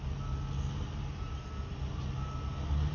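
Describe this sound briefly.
An engine running steadily under a run of short, evenly spaced beeps at a single pitch, like a vehicle's reversing alarm.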